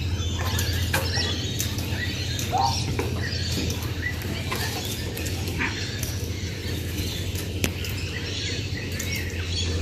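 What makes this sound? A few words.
bird wings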